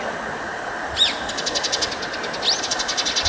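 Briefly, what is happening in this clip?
Insects chirping.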